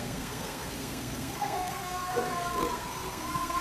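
A faint, high-pitched voice-like sound, drawn out for about two seconds in the second half, over quiet room tone.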